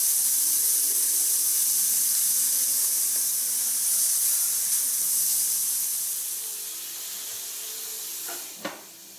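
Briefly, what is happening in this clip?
Sausage patties frying in an Oster electric skillet: a steady, loud sizzle of hot fat.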